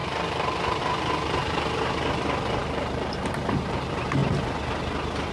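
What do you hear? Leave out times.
Vintage Scania truck's diesel engine idling steadily.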